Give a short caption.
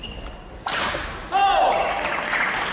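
Badminton rally in an indoor hall.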